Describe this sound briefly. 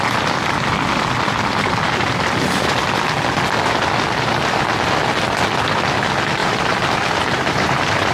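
Heavy rain falling steadily, a dense, even patter of many drops.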